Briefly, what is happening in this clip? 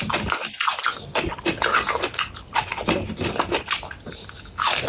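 Close-miked eating sounds: chewing and crunching a mouthful of rice, fish curry and raw cucumber, a dense run of irregular crisp clicks with louder clusters now and then.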